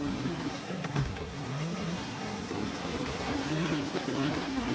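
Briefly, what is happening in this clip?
Racing jet skis' engines droning and wavering in pitch offshore, over wind and surf.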